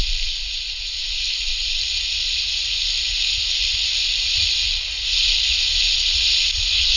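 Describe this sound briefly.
Chunks of meat sizzling in hot fat in a wide steel pan over a wood fire: a steady high hiss, with a low rumble underneath.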